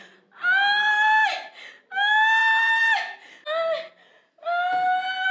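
High-pitched crying in long wails, each held for about a second and a half with the pitch dropping at the end, repeating after short gaps, with one shorter cry in between.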